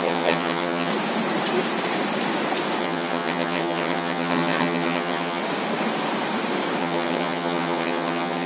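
Steady rush of a fast-flowing river running over rocks: an even hiss of moving water.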